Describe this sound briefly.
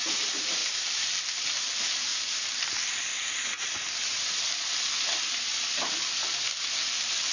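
Diced chicken and onion sizzling in oil in a nonstick frying pan, a steady hiss with scattered light scrapes and taps as they are stirred with a spatula and chopsticks.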